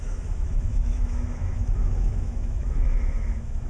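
Steady low rumble with a faint hum underneath, with no distinct sound from the fine wire being threaded.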